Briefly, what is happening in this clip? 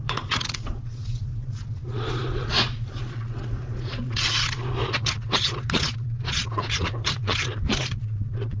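Handling noise: quick scrapes, clicks and rustles of gloved hands working on an engine's timing chain and sprockets, over a steady low hum.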